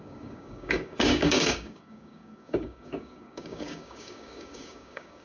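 Mighty Hoop magnetic embroidery hoop clamping shut onto a polyester polo: a light click about half a second in, then a loud clatter of snaps as the magnets catch the frame. A few soft taps and fabric rustling follow as the hooped shirt is handled.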